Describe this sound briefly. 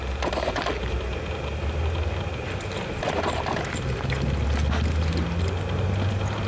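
A cutting horse's hooves striking and scuffing in soft arena dirt as it stops and turns with a cow: a handful of separate thuds over a steady low rumble.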